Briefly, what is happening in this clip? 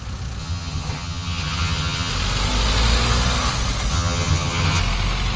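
Smart Fortwo small car pulling away and driving off down a street.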